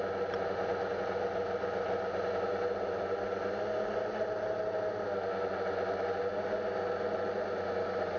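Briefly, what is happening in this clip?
Quadcopter drone's motors and propellers whirring, heard from its own onboard camera: a steady multi-pitched whine whose pitches drift slightly as the drone holds and shifts its position.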